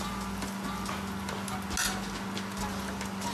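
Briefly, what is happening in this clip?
Cutlery clinking against plates during a meal.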